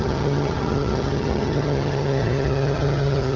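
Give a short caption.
Compact farm tractor's diesel engine running steadily at a constant pitch, heard from the driver's seat, with the tyres churning through flooded mud and water.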